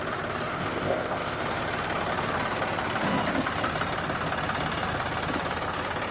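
John Deere tractor's diesel engine running steadily.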